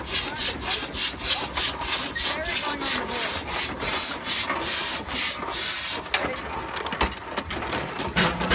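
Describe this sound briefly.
Steam traction engine chuffing steadily as it drives.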